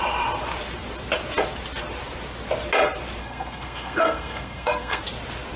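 Irregular metal clunks and clicks from a torque converter being turned and worked by hand onto its splines inside a TorqueFlite 727 transmission's bellhousing, with a brief ringing at the start and the loudest knock about three seconds in.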